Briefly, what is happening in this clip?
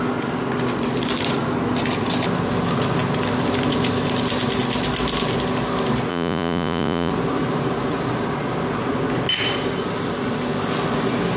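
Kitchen handling sounds over a steady hum: light clinks and rattles as spices go into a steel pot.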